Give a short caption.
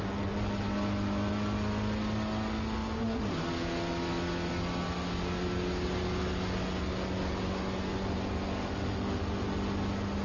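Spec Miata's four-cylinder engine heard from inside the cockpit under hard acceleration.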